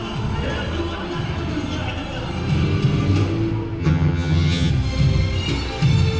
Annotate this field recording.
1st of May demonstration passing-by, (Sony PCM D50, Primo EM172)